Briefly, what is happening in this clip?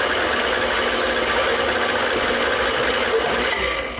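Electric stand mixer running steadily as it blends flour, butter and sugar.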